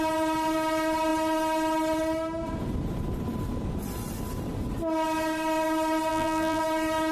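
Train horn sounding two long, steady blasts of about three seconds each, the second starting about four and a half seconds in, with the train's running rumble between them.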